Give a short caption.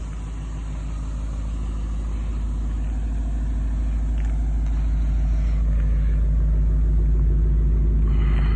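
2000 BMW E39 M5's 4.9-litre S62 V8 idling steadily.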